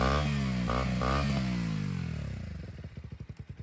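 KTM RC 125 single-cylinder four-stroke engine running very loud with the silencer removed, the exhaust open after the catalytic converter: it is blipped up and down a couple of times, then the revs fall away and it shuts off, the firing pulses slowing to a stop near the end.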